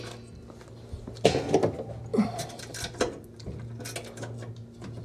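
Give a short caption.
A hand wrench is tightening a bolt on a Speed Queen washer's brake assembly.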